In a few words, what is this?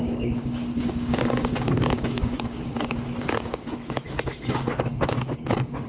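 footsteps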